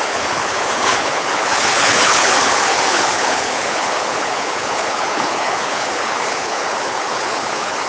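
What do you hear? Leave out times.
Ocean surf: small waves breaking and washing in a steady rush, with some wind on the microphone.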